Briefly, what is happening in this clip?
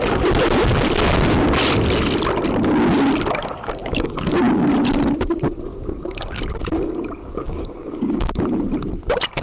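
Rushing water of a water-park rapids ride heard through a waterproof camera that dips under and up out of the flow.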